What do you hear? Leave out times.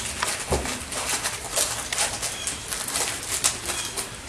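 Cavapoo puppies' claws clicking and scrabbling on a tile floor while they tussle over plush toys, a busy run of small ticks and scratches. Faint short high chirps come now and then.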